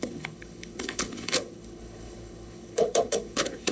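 Hard plastic containers handled in the hands, giving sharp clicks and taps: three about a second in, then a quicker run of about six near the end.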